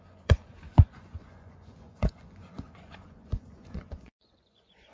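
A volleyball being struck again and again in a rally: six or so sharp slaps, the two loudest in the first second, then the sound cuts off near the end.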